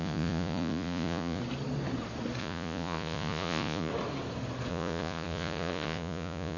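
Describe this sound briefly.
A boat engine drones steadily over the water.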